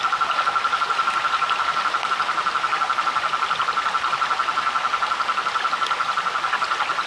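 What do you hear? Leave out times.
Rhinella ornata toad calling.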